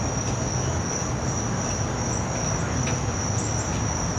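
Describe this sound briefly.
Insects trilling outdoors: one steady, unbroken high-pitched note.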